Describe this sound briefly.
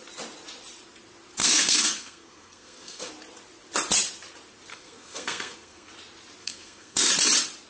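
Automated transformer-bobbin machinery running with a steady hum and a repeating high-pitched tone.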